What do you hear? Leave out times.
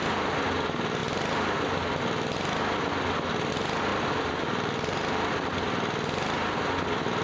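Small single-cylinder petrol engine of a walk-behind rotary lawn mower running steadily, freshly serviced with new oil, fresh petrol and a new air filter.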